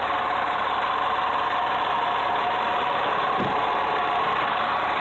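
Ford L9000's Caterpillar 3176 inline-six diesel engine idling steadily.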